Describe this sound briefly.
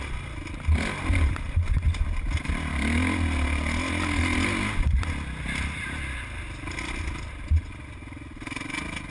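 Dirt bike engine revving up and down while riding over rough, rocky ground, with frequent knocks and clatter from the bike bouncing over rocks.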